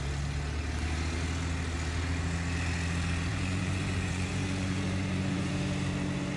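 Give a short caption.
Heavy dump truck diesel engine running steadily, its pitch wavering while the raised bed tips and unloads dirt.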